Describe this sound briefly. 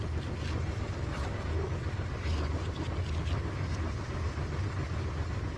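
Automatic bowling pinsetter running through its cycle: a steady mechanical rumble, with scattered knocks and clatter from the deck setting a fresh rack of pins and the sweep bar coming down.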